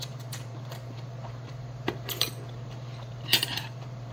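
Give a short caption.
Metal spoon and chopsticks clinking against a stainless steel rice bowl and side-dish bowls in occasional sharp clicks.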